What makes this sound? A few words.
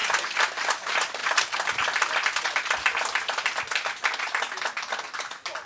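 crowd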